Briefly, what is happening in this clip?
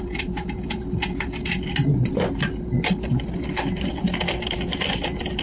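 Scattered light clicks and clinks of a mirror stand's frame parts being handled and a plastic knob being screwed onto a bolt.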